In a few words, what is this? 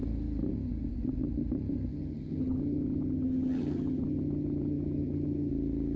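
motorcycle engine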